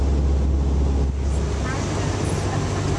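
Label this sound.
airplane engine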